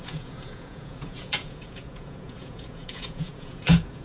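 Trading cards being handled, heard as faint scattered ticks and light rubbing, with one loud, sharp click near the end.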